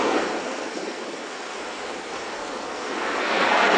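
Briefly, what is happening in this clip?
Ocean surf: waves washing in and drawing back.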